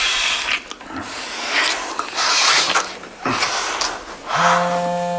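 Breathy kissing and rustling of bedsheets, then about four and a half seconds in a mobile phone starts ringing with a steady buzzing tone.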